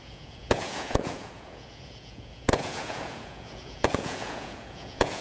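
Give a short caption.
Pyro Demon 16-shot, 200-gram consumer firework cake firing, its shells launching and bursting in sharp reports.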